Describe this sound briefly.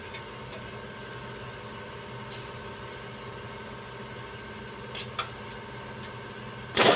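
Pneumatic impact wrench run in two sets of short rattling bursts on bolts under a Toyota Land Cruiser.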